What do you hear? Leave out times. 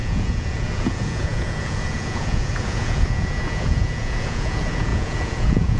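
Wind noise on the camera microphone over open water.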